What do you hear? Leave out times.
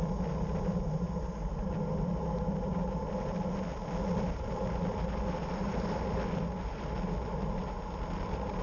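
Steady wind rush and road rumble from a fast descent, a loud, unbroken low roar with no let-up.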